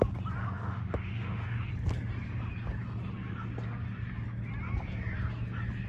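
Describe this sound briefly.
A roosting colony of seabirds in mangroves, juvenile frigatebirds among them, calling over one another: many short overlapping squawking calls.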